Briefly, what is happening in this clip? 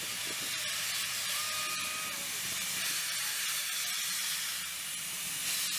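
Steam locomotive 555.3008 blowing steam from its open cylinder drain cocks.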